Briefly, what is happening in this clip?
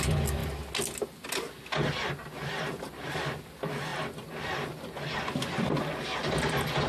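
Cabin noise of an old four-wheel-drive vehicle being driven on a rough dirt road: the engine runs under a steady rattle of the bodywork, with several sharp knocks as it jolts over bumps.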